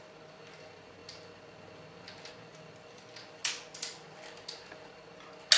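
Plastic clicks and clacks of a Transformers action figure's parts being moved and posed by hand: scattered faint ticks, two sharper clicks about three and a half seconds in, and the loudest snap just before the end.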